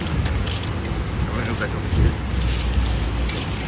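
Light jingling in a few short bursts while the phone is carried outdoors, over a steady low rumble.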